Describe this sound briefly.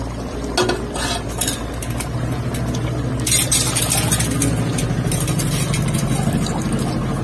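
Aluminium plate lid on a steel cooking pot clattering and scraping as it is wiped with a cloth and lifted off.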